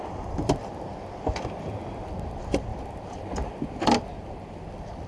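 Fishing gear and a landing net handled on a boat: a few sharp knocks and clicks, the loudest about four seconds in, over a steady low rumble of wind and water.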